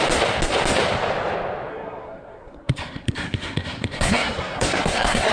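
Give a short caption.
Raccoon Fireworks 'Beetle Battle' 500g cake firing in volleys of rapid shots and crackling bursts.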